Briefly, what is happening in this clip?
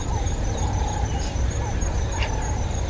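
Dawn bush ambience: a steady, high-pitched, evenly pulsing insect trill.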